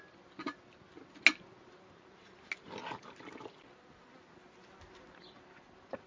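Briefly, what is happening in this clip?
Metal cooking pots being handled at a wood-fired stone hearth: scattered clinks and knocks.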